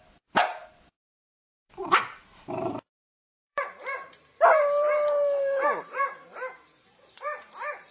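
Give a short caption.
Miniature pinscher barking.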